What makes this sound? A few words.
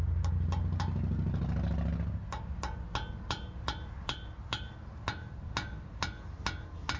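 hammer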